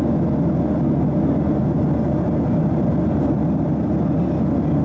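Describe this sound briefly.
Steady cabin noise of a Boeing 737-800 in flight, heard from a window seat: an even, low roar of airflow and CFM56 jet engines with a faint steady hum running through it.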